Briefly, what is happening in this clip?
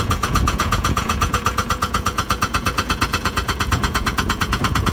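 Hydraulic rock breaker on a Hidromek 140 excavator hammering rock in rapid, even blows over the machine's running engine.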